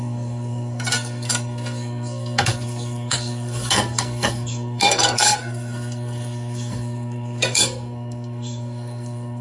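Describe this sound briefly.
Pots, pans and metal utensils clinking and knocking at irregular intervals, over a steady low hum.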